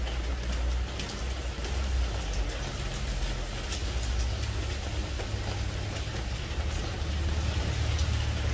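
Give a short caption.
Spring rain falling on a pressure-treated wooden deck: a steady patter with many separate drop taps, over a low rumble that swells and fades.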